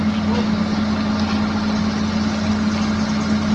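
Komatsu hydraulic excavator's diesel engine idling steadily with the boom and bucket at rest. One short knock sounds just after the start.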